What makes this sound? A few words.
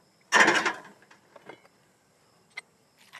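mortar and pestle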